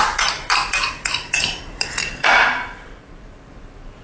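Metal spoon clinking against a ceramic bowl while sauce is scooped out: a quick run of about ten light clinks with short ringing, the last one, about two and a half seconds in, the loudest.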